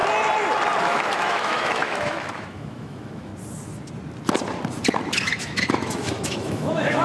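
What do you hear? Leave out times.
Tennis on a hard court: sharp racket strikes and ball bounces through a rally.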